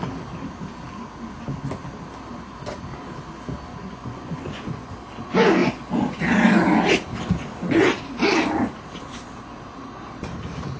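Six-week-old Pomeranian puppies playing and giving voice, with a cluster of about four short, loud calls a little past halfway.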